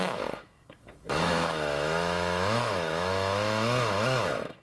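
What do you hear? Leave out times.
Toyan 2.4 cc mini Wankel rotary engine being turned over with a handheld electric starter motor to get it running.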